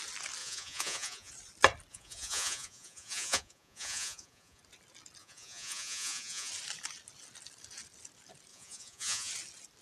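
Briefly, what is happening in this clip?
Plastic courier pouch being torn open and a thin plastic bag inside crinkled by hand, in several rustling spells with small clicks between them.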